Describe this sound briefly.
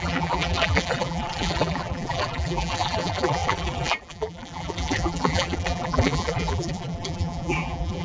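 A hooked striped bass splashing and thrashing at the water's surface beside a kayak as it is reeled in and grabbed. Scattered clicks and knocks throughout.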